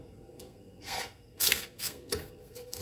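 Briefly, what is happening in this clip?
Silicone pastry brush spreading cooking oil over the parchment paper lining a baking pan: a run of short papery swishes, one stroke after another.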